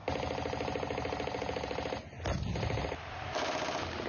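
Machine-gun fire in rapid, continuous bursts during a tank live-fire drill, with a heavier, deeper burst about halfway through and a second run of rapid fire near the end.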